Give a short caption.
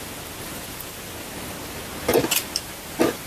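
Hand tools and metal parts handled on a plywood workbench.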